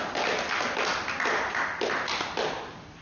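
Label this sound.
applause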